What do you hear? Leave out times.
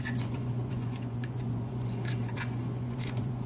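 Light clicks and taps of 9-pin tube sockets and a circuit board being handled.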